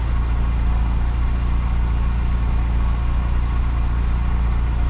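Car engine running steadily: an even low hum with no change in pitch.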